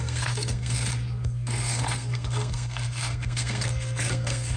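Paper banknotes and a paper cash envelope being handled: bills pulled out and shuffled, with irregular rustling and crinkling.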